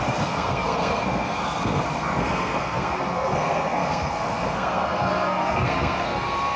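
Steady rumbling noise of gym machinery running, with a faint high tone held briefly near the end.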